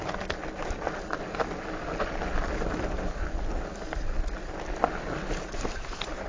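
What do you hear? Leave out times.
Enduro mountain bike descending a rocky, gravelly trail: a continuous rattle and crunch of knobby tyres over loose stones, with the bike clattering. Sharp knocks come where the wheels hit rocks.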